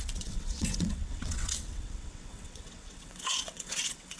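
Handling noise from tools and small parts on a workbench: a low rumble with a few small clicks, then a sharper click about three and a half seconds in.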